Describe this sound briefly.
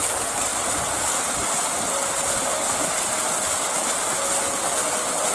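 Water running steadily from fountain jets and down a stepped cascade channel, an even rushing hiss. A faint slow tune of single held notes drifts over it.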